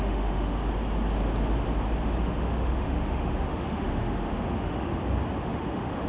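Steady rushing noise with a deep, uneven rumble underneath: wind on the microphone over the rush of flowing river water.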